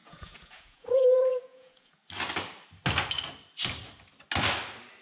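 Four dull knocks, about one every 0.7 s, each ringing briefly, with a short steady tone about a second in.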